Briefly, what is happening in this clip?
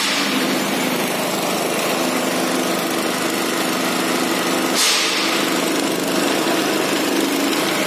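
Small petrol engine running steadily, belt-driving a flexible screw conveyor that is moving granular material through its tube. A few brief sharp noises stand out over the engine now and then.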